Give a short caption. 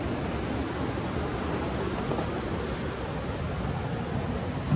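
Steady rushing of a river flowing close by, an even wash of water noise.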